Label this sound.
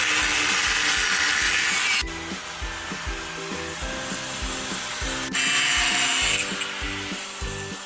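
angle grinder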